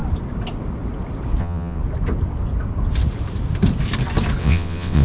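Wind rumbling on the microphone, with small waves lapping and knocking against the hull of an anchored boat in choppy water.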